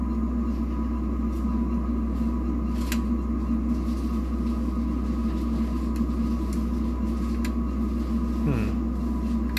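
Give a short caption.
Savant SpeedFuge SFG10K benchtop centrifuge running at speed: a steady motor hum with a higher steady whine. Scattered short clicks come from its front-panel buttons being pressed.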